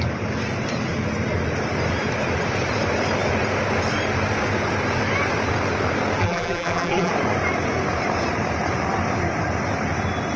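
A steady, even rushing noise that holds at one level throughout, with no voice over it.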